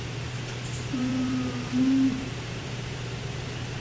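A short two-note hum from a voice, each note held flat, about a second in, over a low steady background hum.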